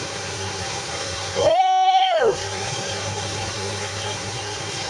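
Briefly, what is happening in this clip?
Steady rush of water from the tow boat's wake and the rider's board, over a low engine hum.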